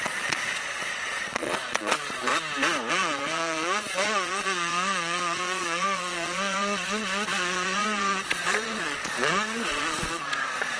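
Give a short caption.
KTM two-stroke motocross bike's engine running hard on track, its pitch climbing and falling with throttle and gear changes.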